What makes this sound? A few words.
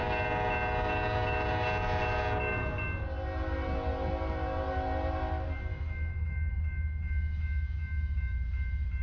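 train horn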